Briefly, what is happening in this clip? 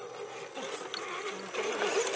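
Electric motor and gearbox of an RC scale rock crawler whining as it climbs over rock, the pitch rising and falling with the throttle.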